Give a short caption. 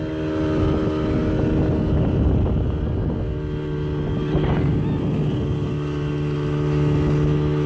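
Speedboat engine running at a steady high speed while towing an inflatable donut ride, over wind and the rush of the wake.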